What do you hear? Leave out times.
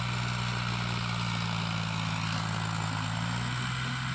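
John Deere 5310 tractor's three-cylinder diesel engine running steadily under load as it pulls two trailers loaded with sugarcane.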